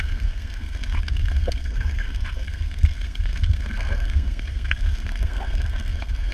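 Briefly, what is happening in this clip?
Underwater ambience: a steady low rumble of moving water with scattered faint clicks.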